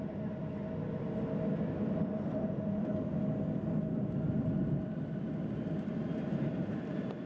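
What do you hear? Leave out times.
Cabin noise of a Boeing 737-700 taxiing, heard from inside over the wing: a steady whine from its CFM56 jet engines at low thrust over a continuous rumble.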